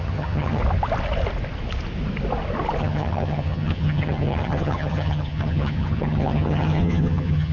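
Water splashing and trickling around a plastic kayak as it is paddled, with small crackling splashes throughout. Wind buffets the microphone, swelling into a low rumble near the end.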